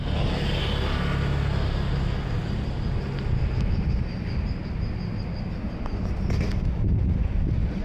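Street ambience: a steady din of traffic and scooters, with a few sharp knocks about six and a half to seven seconds in.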